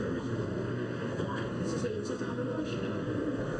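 Muffled, indistinct male voices under a steady background din, too unclear to make out words.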